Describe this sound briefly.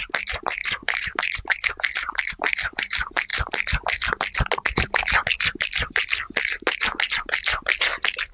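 Cat licking and chewing a soft chicken-breast puree patty right at a microphone: rapid smacking and lapping clicks.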